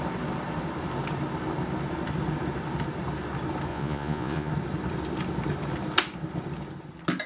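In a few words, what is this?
mechanical hum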